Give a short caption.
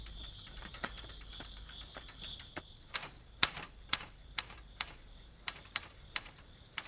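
Crickets trilling steadily.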